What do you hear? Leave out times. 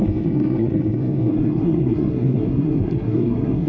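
Steady low rumble of cabin noise inside a Boeing 737-800 on approach to landing, from airflow over the airframe and its CFM56-7B turbofan engines, unchanging throughout.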